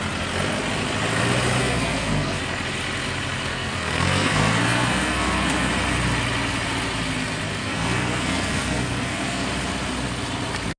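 Engine of a tracked rice-hauling carrier loaded with sacks of paddy, running under load as it climbs and drives past, its note rising and falling.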